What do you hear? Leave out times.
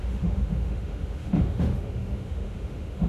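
Hanshin Railway 'Jet Car' electric train with armature-chopper control, heard from inside the passenger car while running.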